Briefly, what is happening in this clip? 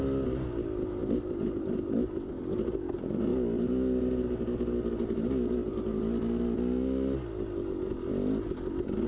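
KTM 300 XC-W's single-cylinder two-stroke engine pulling a dirt bike along a trail, its pitch rising and falling over and over as the throttle is worked, with quick climbs in pitch several times. Some clatter rides along with it.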